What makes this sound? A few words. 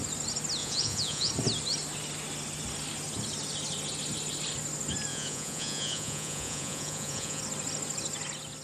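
insects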